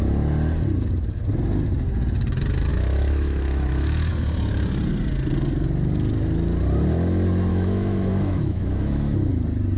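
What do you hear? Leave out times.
Quad bike (ATV) engine heard from on board, revving up and falling back again and again as it rides over sandy dips and mounds.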